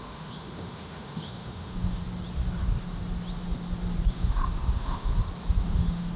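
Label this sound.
animal calls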